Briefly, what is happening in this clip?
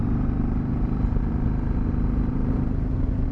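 Cruiser motorcycle engine running steadily at road speed.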